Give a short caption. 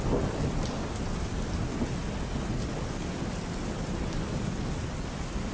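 Heavy rain falling steadily in a thunderstorm.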